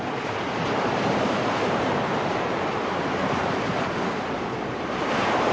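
Sea waves washing steadily with some wind, surging louder near the end.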